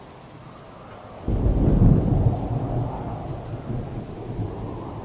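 Steady rain with a thunderclap that breaks in sharply about one and a half seconds in, loudest just after, then rumbles away over the next few seconds.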